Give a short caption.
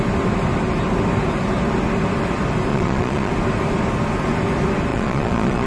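Unloading machinery on a barge running steadily with a constant hum, over the noise of alluvial sand sliding and pouring down into the opening in the hold.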